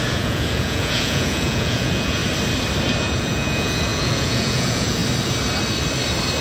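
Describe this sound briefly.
Turbine engines of L-39 and L-29 racing jets at taxi power, a steady rumble under several high whines. The whines slide up and down in pitch as the jets roll past.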